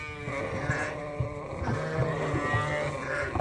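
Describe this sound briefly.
A flock of sheep bleating, many calls overlapping almost without pause, some high and some deeper, over a low rumble of movement.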